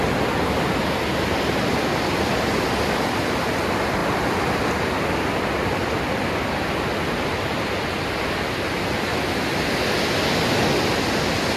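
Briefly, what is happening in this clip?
Ocean surf heard from right at the water's edge: small waves breaking and washing up the sand in a continuous rush that swells and eases gently.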